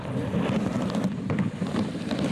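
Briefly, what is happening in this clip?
Skateboard wheels rolling on a plywood ramp and deck with a rough, crackly rumble.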